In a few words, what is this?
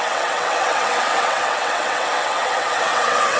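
hair dryer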